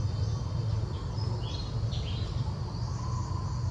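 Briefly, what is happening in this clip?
Steady high insect drone, the chirring of crickets or cicadas, over a low rumble, with short chirps and calls now and then.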